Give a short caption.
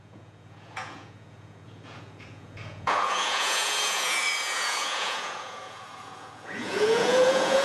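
Sliding compound miter saw crosscutting 2x4 lumber, with a few clicks of handling first.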